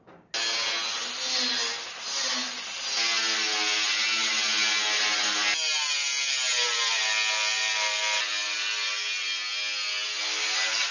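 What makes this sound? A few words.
tool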